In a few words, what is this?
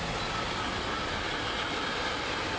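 freight train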